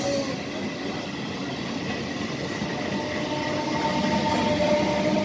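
Electric multiple unit local train running past: a steady rumble of wheels on rails. A faint steady whine joins about halfway through, and the sound grows slightly louder near the end.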